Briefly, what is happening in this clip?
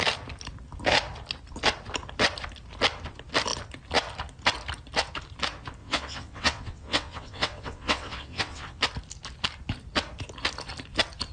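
Close-miked chewing and mouth sounds of a person eating enoki mushrooms in spicy sauce.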